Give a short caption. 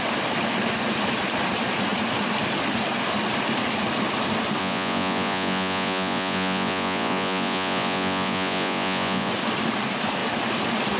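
Shallow stream rushing out of a culvert pipe and splashing steadily over a low rocky drop.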